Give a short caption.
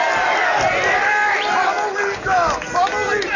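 A crowd of fight spectators shouting and calling out over one another, several voices at once.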